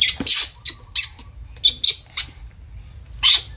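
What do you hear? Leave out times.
Baby monkey giving an irregular series of short, high-pitched squeaks, about fifteen in all.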